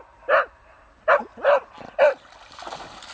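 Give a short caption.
Beagle barking at ducks: five short, sharp barks in quick succession.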